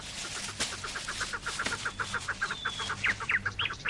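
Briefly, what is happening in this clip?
Birds calling.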